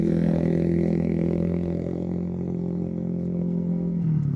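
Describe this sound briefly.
Engine running at steady revs.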